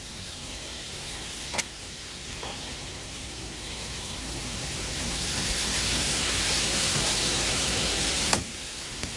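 Air hissing out of a punctured tubeless car tyre around a screw being turned out of the tread with pliers. The hiss grows louder over several seconds and stops suddenly about a second before the end. A sharp click of the pliers on the screw comes about one and a half seconds in.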